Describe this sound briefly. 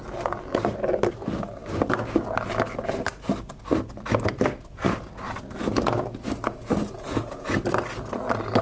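Glass marbles rolling and clicking across a cardboard marble-run track and escalator, with many small irregular knocks.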